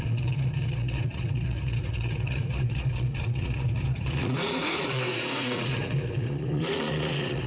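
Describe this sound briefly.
Car engine idling steadily, blipped into four short revs.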